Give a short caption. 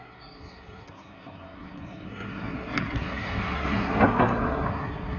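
A road vehicle passing close by.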